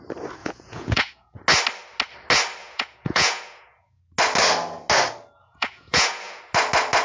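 Sampled drum and cymbal hits from the Real Drum phone app, struck one at a time at an uneven pace, several ringing briefly. Near the end a cymbal hit rings on.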